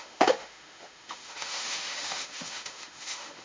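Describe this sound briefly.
Cardboard packaging being handled and unpacked: rustling and crinkling of box flaps and wrapping, in long stretches, with a few sharp knocks and clicks.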